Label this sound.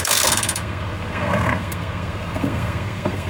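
winch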